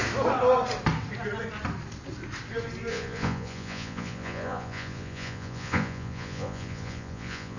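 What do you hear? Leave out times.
A basketball bouncing and thudding on a concrete court at irregular intervals as it is dribbled and played, with a few louder hits scattered through.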